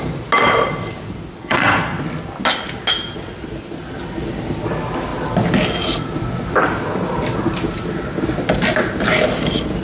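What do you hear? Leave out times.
Metal ice-cream scoop knocking and clinking against ceramic and glass bowls while cake batter is scooped and shared out: about a dozen sharp knocks at uneven intervals, some with a short ring.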